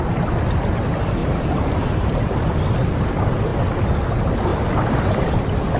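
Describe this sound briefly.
Steady rush of flowing water, with faint high chirps scattered through it.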